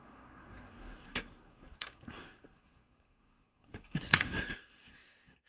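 A few sparse, light clicks of small M3 nuts and bolts being picked up and handled. The clicks are single and spread out at first, then a short, louder cluster comes a little after three and a half seconds in.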